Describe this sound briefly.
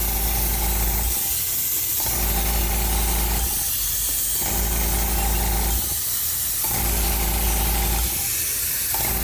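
Double-action airbrush spraying white base-coat paint at about 40 PSI.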